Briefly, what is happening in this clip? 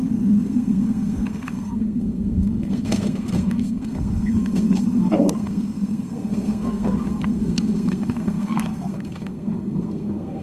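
Free-range chickens foraging, giving a few soft, scattered clucks over a steady low rumble.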